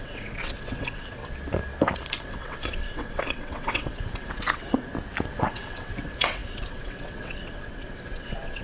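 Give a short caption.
Close-miked mouth sounds of biting into and chewing braised fatty pork: a steady run of sharp, wet clicks and crackles, over a faint steady high whine.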